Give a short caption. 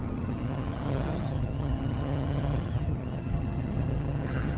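Motorcycle engine idling steadily.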